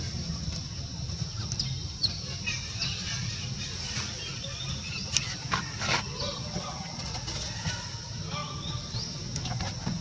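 Outdoor ambience: a steady high-pitched drone with scattered short high chirps and a few sharp clicks or rustles.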